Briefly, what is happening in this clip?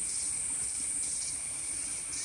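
Dense insect chorus.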